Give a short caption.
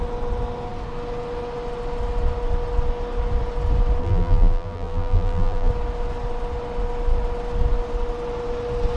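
Rooftop air-conditioning equipment running with a steady hum over a low rumble, with a few sharp clicks later on.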